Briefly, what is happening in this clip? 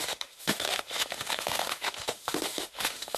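Hardened plaster-clay shell on a soft clay donut cracking and crunching as hands squeeze it.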